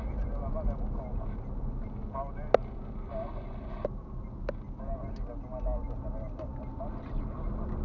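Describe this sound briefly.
Inside a moving car.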